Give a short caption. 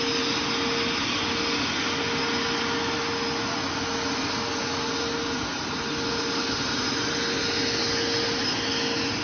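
Scale RC MD600N helicopter running and flying: the model turbine engine and the electric ducted fan that blows through the tail boom make a steady jet-like rushing whine with a constant mid-pitched tone.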